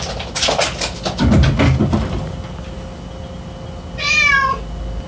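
A domestic cat scrambling on wooden wall shelves, a quick run of knocks and clatters over the first two seconds, then about four seconds in a single meow that drops in pitch at the end.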